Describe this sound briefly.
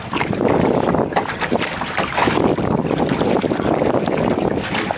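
Wind buffeting the microphone of a camera on a kayak's bow, with water splashing against the kayak and onto the camera.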